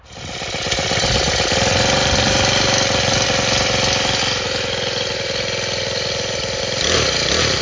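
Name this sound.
rototiller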